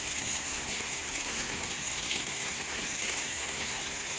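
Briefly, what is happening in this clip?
Hail falling hard on a backyard patio and lawn: a steady, dense hiss made of countless tiny ticks as hailstones strike the concrete, grass and a patio table.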